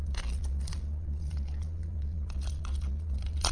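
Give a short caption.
Photocards being handled and slid into clear plastic binder sleeves: scattered small clicks, scrapes and plastic rustles.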